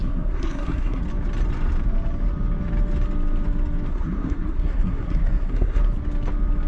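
Volvo excavator's diesel engine running under load with a steady hum from the hydraulics and faint clicks and knocks, heard from inside the cab as the machine swings.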